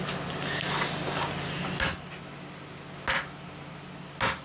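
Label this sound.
plastic toy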